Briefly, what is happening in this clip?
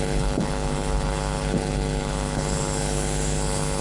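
Steady electrical mains hum with a stack of even overtones, with a few faint ticks scattered through it.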